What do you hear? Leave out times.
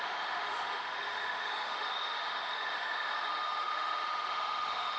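HO scale model diesel locomotives running toward the camera at the head of a train: a steady whirring of motors and gears with wheels rolling on the rails, and a high whine over it.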